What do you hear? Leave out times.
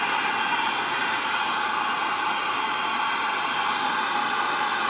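Handheld gas torch burning with a steady hiss, its flame heating a seized driveshaft to free it.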